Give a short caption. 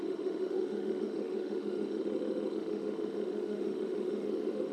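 Scale RC truck's diesel engine sound running steadily.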